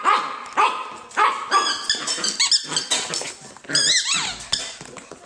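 Young fox terrier puppy barking and growling in play, in short yaps about every half second, some of them high squeals that rise and fall in pitch.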